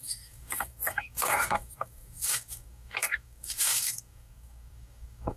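Crumpled plastic wrap and aluminium foil crinkling in several irregular bursts as they are pushed across a table, loudest about one and three and a half seconds in.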